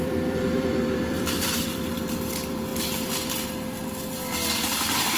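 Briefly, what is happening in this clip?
A Prinoth M450s forestry mulcher on a tracked loader, its spinning drum running with a steady whine while it shreds trees and brush.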